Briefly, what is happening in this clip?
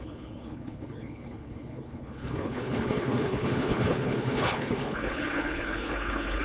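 Heavy military vehicle engines running as the vehicles drive, in several shots cut together.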